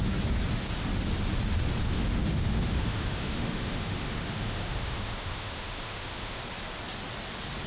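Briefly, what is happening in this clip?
Steady rain with thunder. Faint distant rumbles come early on.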